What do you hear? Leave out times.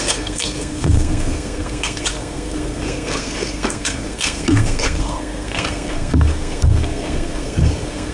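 Close-miked chewing of chicken and rice eaten by hand, with sharp wet clicks and smacks in two clusters and several soft low thumps.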